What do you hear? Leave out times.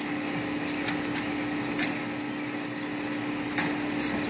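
A steady machine-like hum with one constant tone, under a few light clicks of metal tongs on the grill grate as ears of corn are moved.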